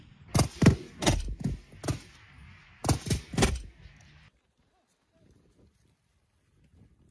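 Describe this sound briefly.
Rifle gunfire from several shooters on a firing line.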